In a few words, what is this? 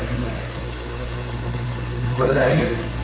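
mains hum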